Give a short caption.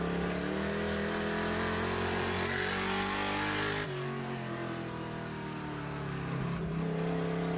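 Race truck's engine heard from inside the cockpit, under hard throttle around a short oval.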